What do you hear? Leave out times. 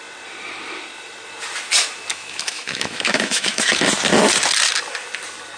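Handling noise from a handheld camera.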